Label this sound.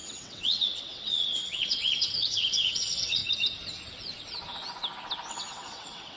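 birds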